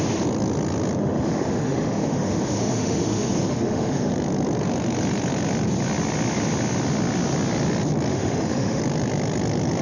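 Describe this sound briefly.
Motorcycle engines running steadily at cruising speed on the move, with wind rushing over the microphone.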